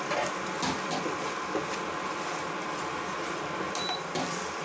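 Slotted spatula stirring and scraping spice masala and fried onions around a stainless steel kadai: a few short scrapes and taps over a low steady sizzle of the frying.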